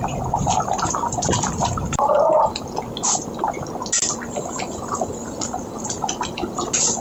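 Thick cauliflower kurma gravy simmering in a pan, its bubbles bursting in faint, irregular plops, with a few louder pops.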